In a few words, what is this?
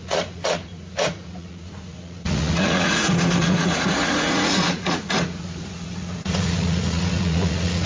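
cordless drill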